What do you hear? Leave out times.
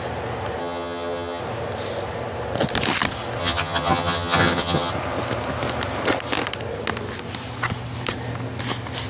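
Irregular crinkling and rustling with sharp clicks.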